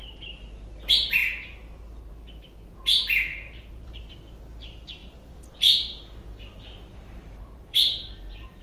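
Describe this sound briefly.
Caged red-whiskered bulbul (chào mào, white-cheeked) singing.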